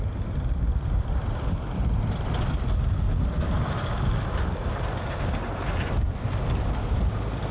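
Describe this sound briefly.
A Fendt 820 Vario tractor's diesel engine runs under load as it pushes snow with its front folding plough.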